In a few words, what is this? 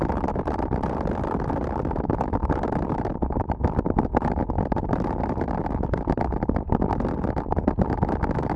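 wind noise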